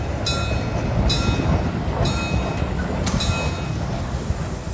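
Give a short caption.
Prussian P8 steam locomotive moving slowly.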